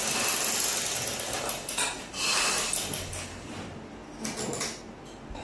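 Black domestic sewing machine driven by a small electric motor, running steadily as it sews a second line of stitching, then stopping about two to three seconds in. A few short clicks follow as the thread is cut with scissors.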